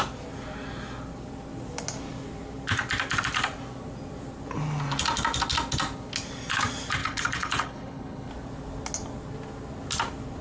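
Computer keyboard typing in three short bursts of rapid keystrokes, with a few single clicks in between.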